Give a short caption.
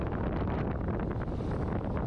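Steady, loud wind buffeting the microphone of a camera on a moving motorcycle, with a low rumble of engine and road noise underneath.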